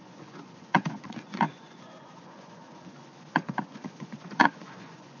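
Computer keyboard keystrokes and mouse clicks: a few sharp clicks in two short clusters, about half a second in and again past the middle.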